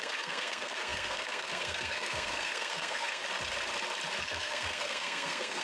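Cuisinart food processor running steadily, its blade smashing chunks of hard Parmesan into crumbs, the pieces rattling against the plastic bowl.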